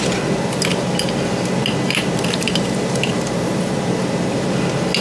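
Small, sharp plastic clicks and taps, about eight scattered through, as a plastic fashion doll and its small accessories are handled, over a faint steady hum.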